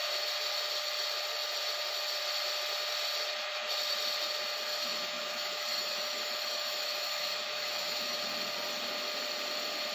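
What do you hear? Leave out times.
Metal lathe running steadily while a boring tool cuts the bore of an aluminium sprocket plate holder.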